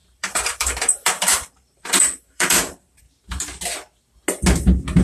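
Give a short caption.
Paper towels rustling and rubbing along washer suspension rods, with the metal rods clicking and rattling against each other and the cardboard tray in irregular bursts separated by short pauses.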